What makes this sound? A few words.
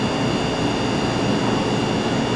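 room noise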